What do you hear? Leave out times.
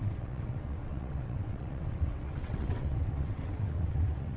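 Car cabin road noise while driving: a steady low rumble of the engine and tyres on the road, heard from inside the car.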